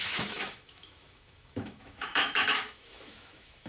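Water poured from one plastic bucket into another in a short splashing burst. About two seconds in comes a clatter of plastic buckets and a long-handled shovel knocking and scraping.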